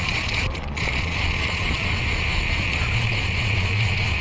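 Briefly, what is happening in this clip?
Close handling noise while a small fish is landed and unhooked on a fly rod.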